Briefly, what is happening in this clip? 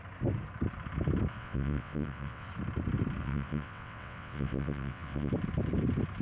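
Kubota farm tractor's diesel engine running at idle while the tractor stands, an uneven low rumble.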